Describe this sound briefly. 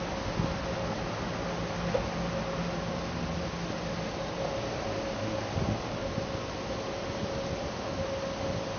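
Steady rushing noise of wind on a handlebar-mounted camera's microphone and bicycle tyres rolling on asphalt while riding, with a steady high hum throughout and a few small knocks from the bike later on.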